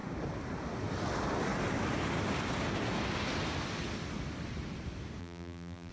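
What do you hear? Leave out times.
Rough ocean surf: waves breaking and washing up the beach.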